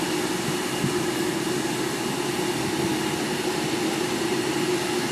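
Distant jet airliners' engines running, a steady drone with a constant humming tone. One brief soft knock about half a second in.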